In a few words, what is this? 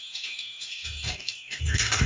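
turbo broiler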